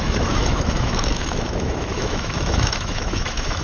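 Downhill e-bike running fast over a loose gravel track: a steady rush of wind buffeting the mounted camera's microphone, over the crunch and rattle of the tyres on stones.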